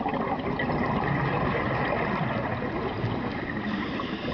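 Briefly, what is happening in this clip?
Underwater scuba breathing: a diver's regulator bubbles gurgling, swelling with each exhalation and fading between breaths, three or four slow cycles.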